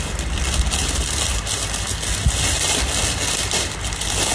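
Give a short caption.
Plastic bags crinkling and rustling as they are handled, with a few sharper crackles.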